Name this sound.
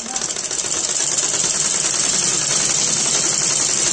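sewing machine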